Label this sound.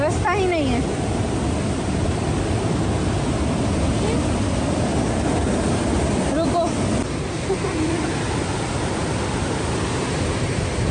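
stream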